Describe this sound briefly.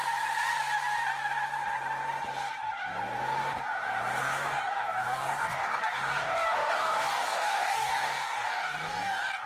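Car tyres squealing continuously as the car spins donuts, the screech wavering in pitch. Underneath.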